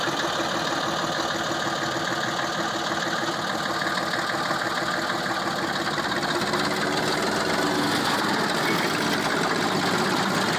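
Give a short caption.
1968 Deutz A-55 tractor's air-cooled diesel engine running with a steady knocking clatter.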